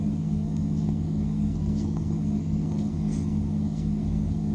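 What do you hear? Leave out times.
A steady low hum with a few faint, light clicks scattered through it.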